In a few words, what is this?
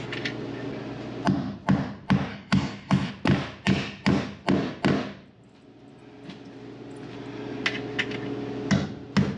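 hammer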